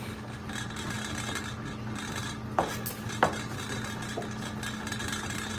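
Kitchen utensils clinking against dishes a few times: one sharp click near the start and two close together about halfway through, over a steady low hum.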